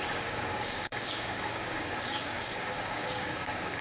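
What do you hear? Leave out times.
Grasshopper chirping.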